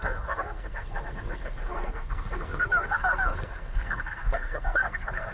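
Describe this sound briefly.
A flock of crowned and spotted sandgrouse calling continuously as they drink: many short, overlapping chattering notes.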